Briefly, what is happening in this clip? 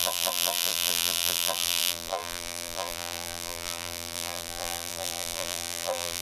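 Blackened chicken sizzling on an electric skillet while rice is tipped in and stirred and scraped with a spatula.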